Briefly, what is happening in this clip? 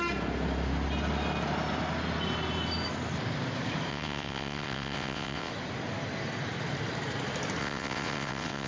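Steady street traffic of motorcycles and auto-rickshaws passing on a busy roundabout, with several short horn toots.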